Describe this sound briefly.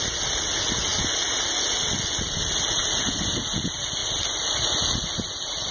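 Wind buffeting the microphone in irregular low gusts over a steady hiss.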